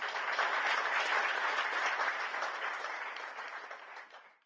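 Audience applauding, many hands clapping together; the applause fades and cuts off near the end.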